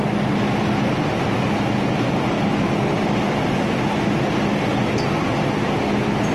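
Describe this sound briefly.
MTR M-Train electric multiple unit slowing to a stop at a station platform, with a steady motor hum.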